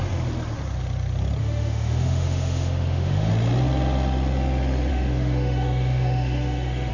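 Small articulated loader's engine running steadily, then revving up about three seconds in and holding at the higher speed.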